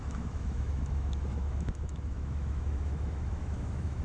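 Steady low rumble of wind buffeting the microphone, mixed with traffic noise.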